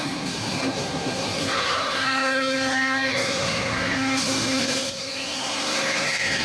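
Automatic wooden spoon-making machine running: a steady motor hum with the cutters working wood, and a few sharp clicks.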